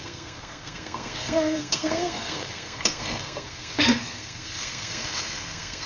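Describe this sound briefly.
Egg sizzling in hot oil with tomato-onion masala in a metal kadai while a metal spatula stirs and breaks it up into a scramble. A steady sizzle with several sharp scrapes of the spatula on the pan.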